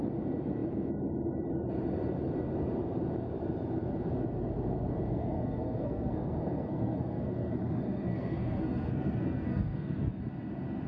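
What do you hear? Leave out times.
Boeing 737-200's Pratt & Whitney JT8D turbofan engines running at taxi power as the jet rolls along the taxiway: a loud, steady low rumble with a thin high whine running through it.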